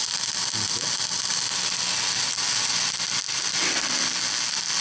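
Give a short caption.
Flux-cored wire-feed arc welding on a steel plate test coupon, run vertically up the joint: a steady crackling sizzle from the arc.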